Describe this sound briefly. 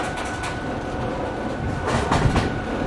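Freight wagons rolling past slowly, their wheels clattering over rail joints and pointwork with repeated sharp clanks and knocks.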